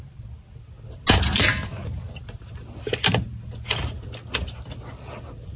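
Suppressed Daystate Alpha Wolf Safari HP .22 PCP air rifle firing once: a sharp crack about one and a half seconds in, with a second sharp crack a third of a second after it. Then a few lighter clicks as the shooter works the action to load the next pellet.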